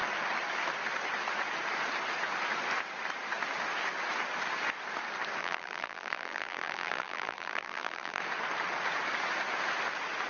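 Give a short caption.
Large concert audience applauding, a dense steady clapping that holds throughout.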